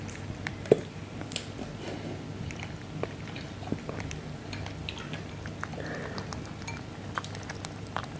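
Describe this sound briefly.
Domestic rabbit chewing a piece of strawberry: faint, irregular soft chewing clicks.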